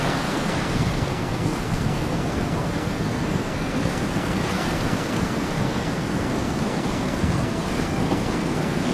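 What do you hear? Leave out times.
Steady rush of waves and churning boat wake, with wind buffeting the microphone.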